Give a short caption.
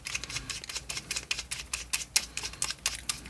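Hand screwdriver driving a small screw into the plastic housing of a car climate control unit.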